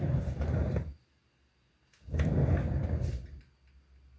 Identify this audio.
Sound effects > Objects / House appliances
Pulling out and back of swivel chair